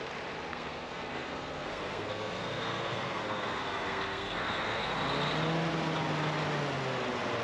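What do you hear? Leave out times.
A 2019 Freightliner Cascadia day cab's Detroit diesel engine runs under load as the tractor is driven around a yard.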